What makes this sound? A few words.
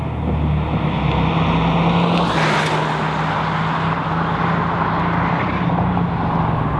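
car engine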